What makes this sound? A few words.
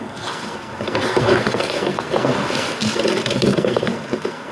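leaf rustling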